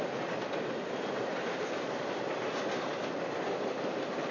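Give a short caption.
Freight cars of a double-stack container train rolling across a steel trestle bridge: a loud, steady noise of wheels on rail and cars rattling over the steel structure.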